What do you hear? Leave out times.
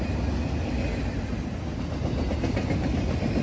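A Union Pacific manifest freight train's mixed cars (boxcars, covered hoppers, tank car) rolling past: a steady rumble of steel wheels on the rails with clickety-clack over the rail joints.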